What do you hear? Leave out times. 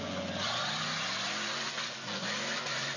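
Rock crawler buggy's engine revving up and down in repeated surges as it climbs rocky ledges.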